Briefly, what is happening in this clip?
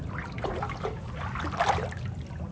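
Gentle water trickling and lapping, like pool water.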